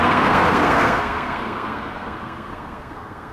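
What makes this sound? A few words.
car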